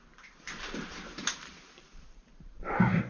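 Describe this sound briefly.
Stored items being rummaged through and a storage box handled: rustling and scraping.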